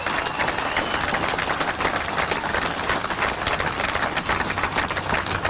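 Crowd applauding steadily: many hands clapping at once.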